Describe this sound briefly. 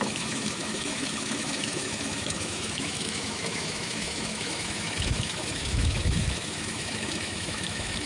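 Water gushing in a strong, steady flow.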